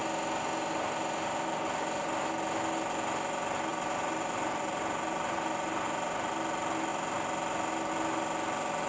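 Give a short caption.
Steady, unchanging drone of a running motor, with a high whine over it.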